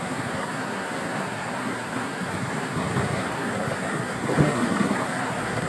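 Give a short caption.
Fast, muddy floodwater of a swollen river rushing steadily.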